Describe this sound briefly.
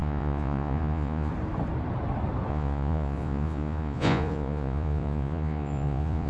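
Steady downtown street traffic noise.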